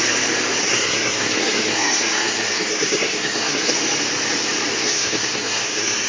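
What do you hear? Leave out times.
Drum wood chipper and its belt conveyor running steadily: a constant, unbroken machine drone with a low hum underneath.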